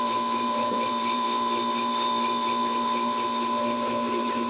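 Mini solid-state Tesla coil kit running, a steady electrical hum and buzz with several steady high tones over a faint hiss.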